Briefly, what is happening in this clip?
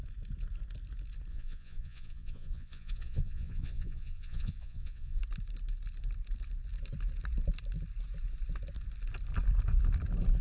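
Water splashing and sloshing over a steady low rumble.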